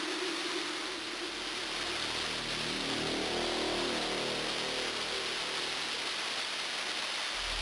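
Waterfall pouring, a steady, even rush of falling water. A low hum swells in near the end.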